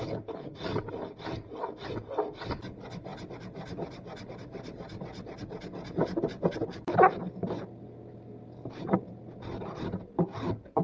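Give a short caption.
Steel card scraper pulled in quick repeated strokes across a glued-up softwood panel, scraping off dried glue squeeze-out.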